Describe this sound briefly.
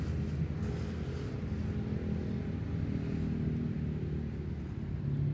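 A steady, low engine rumble, like a motor vehicle idling close by. Faint crunching from a cat chewing dry kibble.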